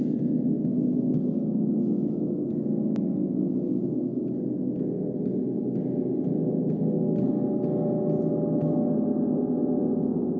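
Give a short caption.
40-inch Mother Tesla gong played continuously with a soft-headed mallet, a dense, sustained wash of many overlapping low tones held at a steady level, with faint taps where the mallet meets the metal.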